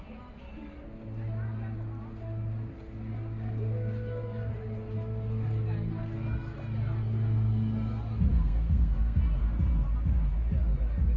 Sanmin Senior High School, District, New Taipei City - Regional carnival
Fair, Selling a variety of food and games area, Binaural recordings, Sony PCM D50 + Soundman OKM II